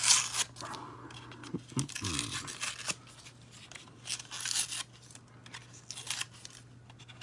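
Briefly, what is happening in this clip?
Plastic wrap being torn and peeled off a MiniVerse toy capsule, crinkling and ripping in irregular bursts.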